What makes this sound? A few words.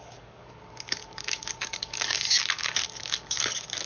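foil wrapper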